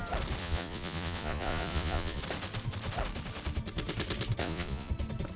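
A gunfight: dense, rapid gunfire with automatic bursts, the shots overlapping with hardly a break, thinning out somewhat near the end.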